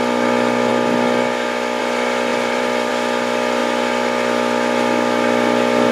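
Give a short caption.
A boat's engine running steadily, with a steady hum.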